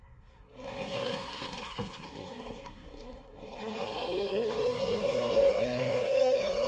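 Power drill boring a hole through a van's sheet-metal floor. It starts about half a second in, stops briefly just before the middle, then spins back up into a steady high whine as the bit cuts the metal.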